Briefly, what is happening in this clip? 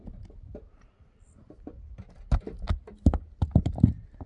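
Loose rocks knocking and clacking against each other as stones are handled and shifted on a rocky slope, with crunching steps on scree.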